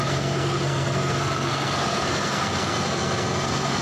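A fishing boat's engine running steadily, a constant low hum.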